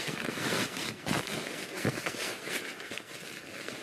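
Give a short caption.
Nylon bivy bag and sleeping gear rustling and crinkling as they are stuffed into a rucksack, with a few sharper knocks among the rustle.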